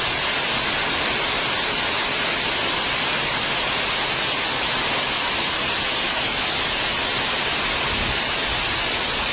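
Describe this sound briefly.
Heavy monsoon rain pouring down as a dense, steady hiss.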